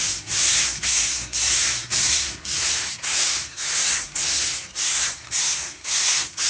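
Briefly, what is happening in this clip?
Hand-held pressure sprayer spraying liquid foliar fertilizer onto bean plants.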